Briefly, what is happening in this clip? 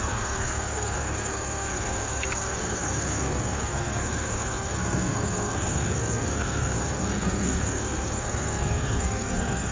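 A steady, high-pitched insect chorus buzzing without a break.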